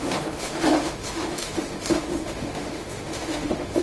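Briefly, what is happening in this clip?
Handling of an Emporio Armani faux-leather tote bag: scattered soft rustles, taps and small clicks as a pouch is put inside and the strap is moved.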